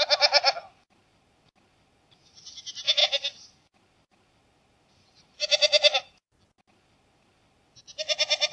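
Goat bleating four times: each bleat is about a second long with a rapid trembling quaver, separated by short silences.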